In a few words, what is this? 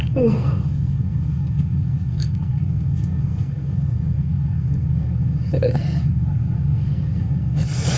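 sneeze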